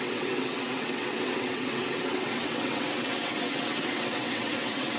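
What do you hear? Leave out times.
Horizontal metal-cutting band saw running and cutting through a steel bar clamped in its vise: a steady machine hum with the hiss of the blade in the metal.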